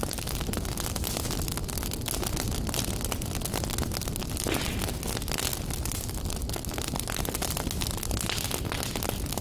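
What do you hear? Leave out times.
Wood fire crackling in a fireplace: irregular sharp pops and snaps over a low steady hiss of burning logs.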